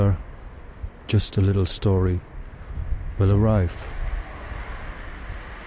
program: sound constructions
chat with kim cascone during the sound constructions / das kleine field recordings festival performances:
Trying to connect
[2]uno has launched into your reality [2]uno: radio aporee
[2]uno: START
[1]kim1: ok
[2]uno: dfdfdf
[2]uno: START!
[1]kim1: greetings from a sunny coastal town
[1]kim1: south of san francisco
[2]uno: applaus over...
[1]kim1: I'm going to be performing a piece that was done in
[1]kim1: collaboration with Leif.e.Boman
[1]kim1: who in 1998 was invited to Sarajevo
[1]kim1: to make a piece dealing with the war there
[1]kim1: he went to a small suburb
[1]kim1: and collected blocks found in the rubble of a bombed residential home
[1]kim1: he then took those blocks and built a wall
[1]kim1: surround a soldiers HQ
[1]kim1: surrounding
[1]kim1: which was part of an art exhibition
[1]kim1: he then took samples from the materials used in the blocks
[1]kim1: and performed a emission spectroscopy analysis
[1]kim1: and turned the frequencies into sound files
Berlin, Deutschland